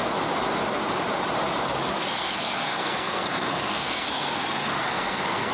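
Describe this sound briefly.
Heavy trucks and a coach passing close on a rain-soaked road in heavy rain, engines running and tyres hissing through the water.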